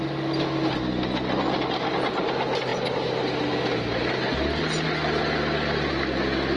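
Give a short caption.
Diesel engine of a Komatsu D20P crawler bulldozer working under load.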